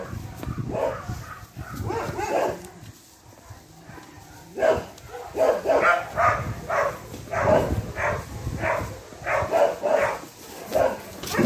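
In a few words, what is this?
dog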